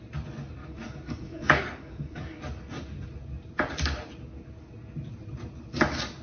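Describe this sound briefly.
Kitchen knife dicing unpeeled potatoes on a wooden cutting board.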